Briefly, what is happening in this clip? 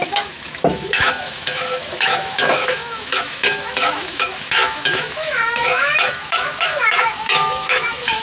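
Beaten egg sizzling as it fries in hot oil with onions in a steel wok, while a metal ladle scrapes and knocks against the pan.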